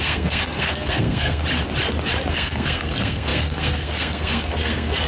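Spinning reel, an Okuma Ceymar 25, being cranked at a steady pace, a rhythmic rasping of about five strokes a second as the jig is wound in.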